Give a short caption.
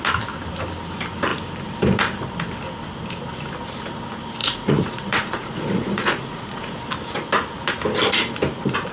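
Kittens eating from bowls, with soft wet chewing and scattered small clicks and clinks.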